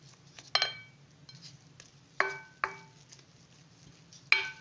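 Mixing bowl knocking and ringing briefly four times as sticky yeast dough is kneaded by hand in it: once near the start, twice in quick succession in the middle, and once near the end.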